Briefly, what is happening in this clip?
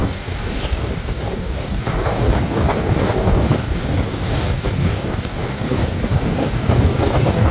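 Strong wind buffeting the microphone.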